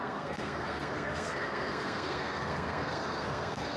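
Road traffic noise: the steady noise of a motor vehicle going by on the road.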